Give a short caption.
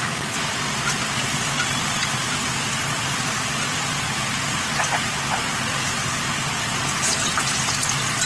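Food frying in canola oil in a glass pot.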